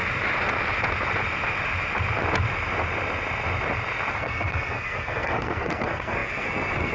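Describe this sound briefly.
Wind rushing over the microphone of a Derbi Terra Adventure motorcycle riding at road speed, with the bike's engine running steadily underneath.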